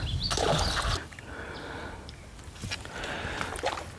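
A short splash as a small largemouth bass is dropped back into the pond at the boat's side, over wind buffeting the microphone that dies away about a second in.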